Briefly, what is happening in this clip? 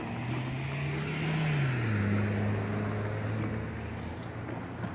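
A car passing on the road.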